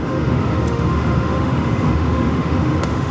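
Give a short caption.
Steady low mechanical hum, with a few light clinks of a metal spoon against a stainless steel pot as mashed potatoes are scooped out.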